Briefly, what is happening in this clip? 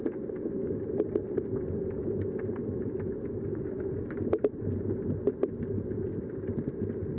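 Underwater ambience picked up by a submerged camera.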